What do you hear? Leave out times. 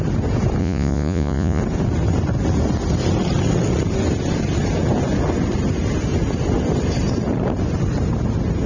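Wind buffeting the microphone over the low, steady rumble of a vehicle travelling along a road.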